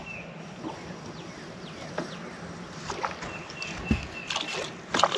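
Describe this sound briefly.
Small crappie being reeled in to the boat on a spinning rod: a few brief bursts of splashing and reel handling, with two runs of short, high, quick chirps.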